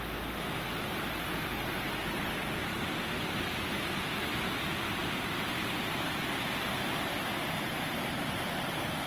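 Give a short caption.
Waterfall and rapids rushing through a narrow rock gorge.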